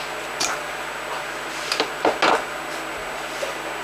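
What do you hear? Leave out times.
Plastic pen being taken apart by hand.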